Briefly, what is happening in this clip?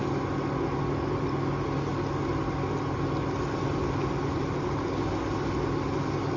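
Batter-coated chicken pieces deep-frying in hot oil in a kadhai: a steady sizzle and bubbling, with a steady low hum underneath.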